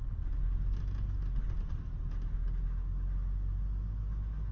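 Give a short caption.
Scania DC9 five-cylinder diesel of a Scania CN280UB city bus, heard from inside the passenger cabin while driving.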